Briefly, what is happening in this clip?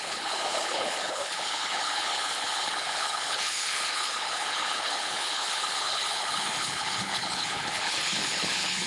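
Steam hissing loudly and steadily from the open cylinder drain cocks of a GWR 5101 class large prairie tank locomotive as it gets under way.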